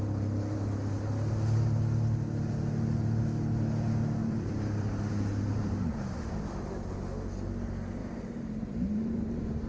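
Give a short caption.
Sea-Doo personal watercraft engine running under way, its pitch dipping and climbing back several times, with wind noise on the microphone over it.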